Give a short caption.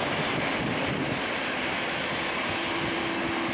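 Airbus A321-211's CFM56 jet engines running at taxi power: a steady whine with a faint tone that slowly rises in pitch.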